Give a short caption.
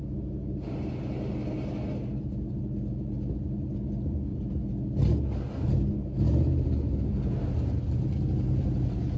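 1968 Dodge D300 tow truck's engine running steadily.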